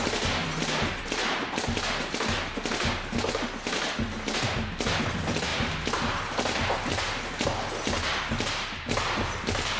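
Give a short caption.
SMG 22 belt-fed full-auto .22 pellet gun firing continuously in rapid shots, with light bulbs bursting as the pellets hit them.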